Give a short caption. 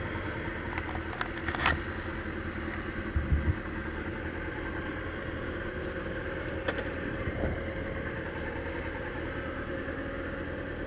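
Motorcycle engine running steadily at low speed.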